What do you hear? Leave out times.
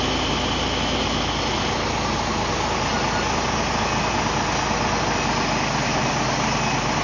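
Truck-mounted hydraulic knuckle-boom crane working under radio remote control: the truck's engine runs steadily, driving the crane hydraulics.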